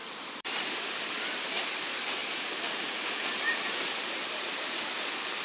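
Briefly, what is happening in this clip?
Water pouring steadily over a tiered stone cascade into a shallow pool, a continuous rush and splash.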